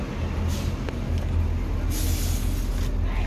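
Intercity coach bus's diesel engine idling with a steady low rumble, heard from the doorway and cabin. A short hiss rises over it about one and a half seconds in.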